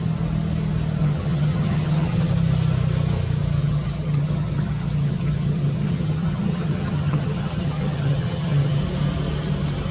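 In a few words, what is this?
rumble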